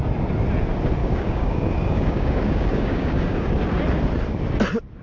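Wind rushing over a helmet-mounted microphone on a moving BMW K1200GT motorcycle, with its engine and tyre noise underneath. About four and a half seconds in there is a short sharp sound, and the noise drops away briefly.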